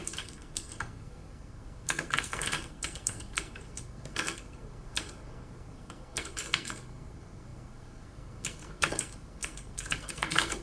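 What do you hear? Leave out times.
Typing on a computer keyboard.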